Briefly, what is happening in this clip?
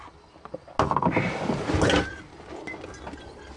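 Chrysler van's starter motor cranking the engine in two short bursts, each starting with a click, without the engine catching: the battery is running low on charge.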